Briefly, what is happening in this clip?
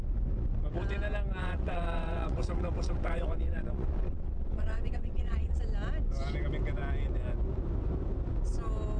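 Two people talking inside a moving car over a steady, loud rumble of road and engine noise at motorway speed.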